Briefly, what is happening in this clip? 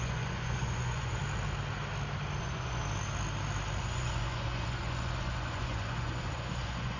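2017 Sitcharoen rice combine harvester running while it harvests: a steady low engine drone with a high whine above it that wavers in pitch.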